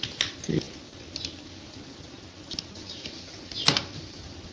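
Scattered sharp clicks from a computer keyboard and mouse being worked, the loudest one about four seconds in.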